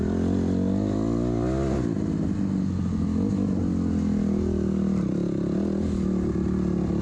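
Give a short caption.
Honda CRF250R dirt bike's single-cylinder four-stroke engine under way, its pitch rising and falling repeatedly as the throttle is worked and the gears change.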